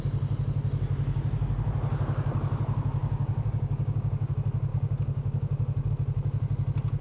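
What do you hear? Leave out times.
Yamaha MT-03 motorcycle running at a steady cruising speed, an even engine drone that holds level throughout.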